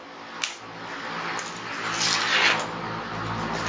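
Laptop box and its packaging being handled as it is opened: a couple of sharp clicks, then a stretch of rustling and scraping about two seconds in, with a few more light clicks near the end.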